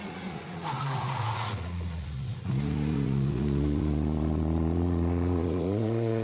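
Rally car engine slowing for a hairpin, the revs falling to a low point about two and a half seconds in, then accelerating hard out of the bend with the engine note rising steadily.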